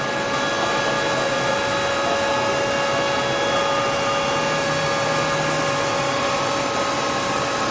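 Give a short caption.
DMG Mori DMU 50 five-axis CNC machining centre running a milling program with coolant spraying inside the enclosure: a steady hiss with several held whining tones over it.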